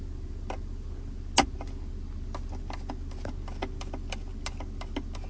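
Phillips screwdriver backing out the screws of a MagSafe charger base in a car's centre console: a run of small, quick clicks, with one sharper click about one and a half seconds in, over a low steady hum.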